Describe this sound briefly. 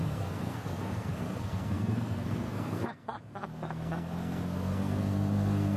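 ATV (quad) engines running and revving while driving through a deep mud puddle, the engine pitch rising and falling several times.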